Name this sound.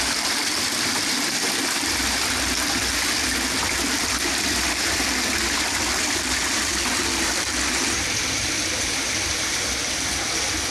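fountain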